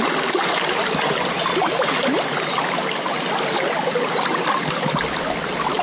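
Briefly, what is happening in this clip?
River water flowing and lapping steadily around a wading angler, a spate river running high after heavy rain.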